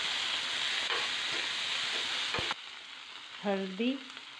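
Chopped tomatoes, onions and garlic sizzling in hot oil in a kadhai while a spatula stirs them, with a few scrapes. The loud sizzle cuts off suddenly a little past halfway, leaving a softer frying hiss.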